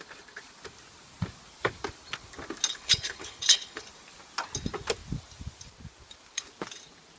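Scattered knocks and metallic clinks from a wooden climbing frame as a child swings hand over hand along its monkey bars, with the swings' metal hooks and chains jangling as she brushes past them. The clinking is busiest about two and a half to three and a half seconds in.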